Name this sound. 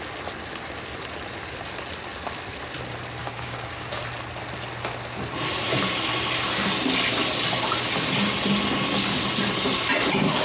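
water tap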